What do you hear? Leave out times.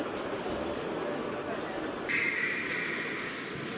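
Small electric motor of an automatic ice-fishing jigging device whining as it jigs the rod on a preset program.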